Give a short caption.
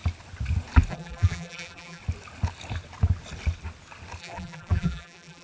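Small waves slapping and splashing against the hull of a moving kayak, heard as irregular low thuds over a faint water hiss.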